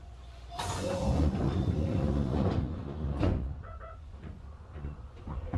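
Sliding passenger doors of an Enshu Railway 2000 series train closing at a station stop. A loud rush of air starts about a second in and lasts about two seconds, a knock follows about halfway through, and then a few lighter clicks.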